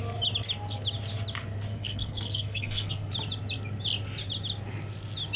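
A group of chicks peeping: many short, high, falling cheeps in quick succession, over a steady low hum.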